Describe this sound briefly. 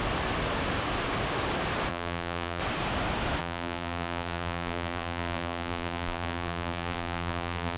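A waterfall's water pouring down in a steady, even rush.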